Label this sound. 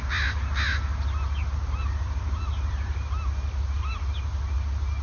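crow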